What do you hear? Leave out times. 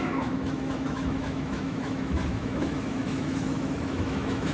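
In-mould labelling robot cell and moulding machine running: a steady mechanical hum under continuous machine noise.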